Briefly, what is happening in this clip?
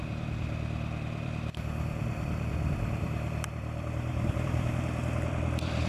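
1979 Cessna 172N Skyhawk's four-cylinder Lycoming piston engine and propeller running at low taxi power. It grows louder as the plane taxis up close and holds loud.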